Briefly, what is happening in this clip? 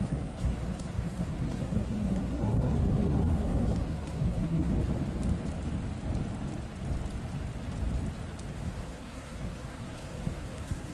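Steady rain with fine ticks of individual drops.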